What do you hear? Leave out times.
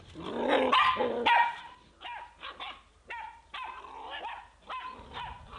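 Puppies yapping and barking in quick runs of short high calls while they play.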